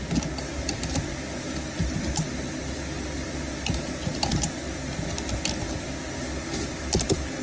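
Light, irregular clicks of typing on a computer keyboard, with a louder pair of knocks near the end, over a low steady hum.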